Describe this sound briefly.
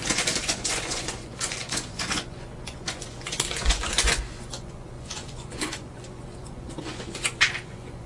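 Crisp crunching of chocolate-coated Pepero biscuit sticks being bitten and chewed, in clusters of quick sharp clicks with quiet gaps between.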